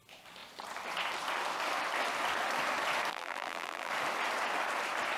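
Audience applauding, starting about half a second in, building quickly and then holding steady.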